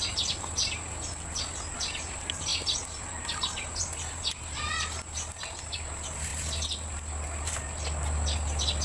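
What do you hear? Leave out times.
Birds chirping.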